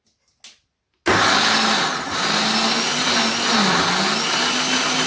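Electric countertop blender switched on: after a faint click, the motor starts abruptly about half a second in and runs steadily, puréeing chickpeas for hummus. Its pitch dips briefly near the middle.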